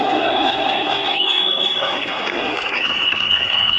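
Two long, high whistle blasts, the first lasting about a second and the second starting near the three-second mark and held to the end, over shouting and crowd noise.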